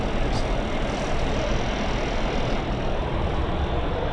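Steady in-flight cockpit noise of an Airbus A321 on approach to landing: an even rushing noise with a low rumble underneath.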